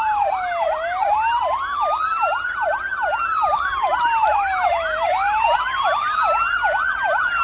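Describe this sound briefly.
Emergency-vehicle siren sounding steadily.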